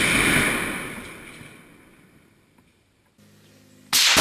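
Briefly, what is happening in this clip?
Huge tannerite explosion (about 200 lb) set off by a rifle shot.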